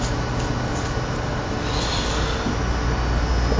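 Steady background hiss with a low electrical hum: room tone through a webcam microphone, with no distinct sound event.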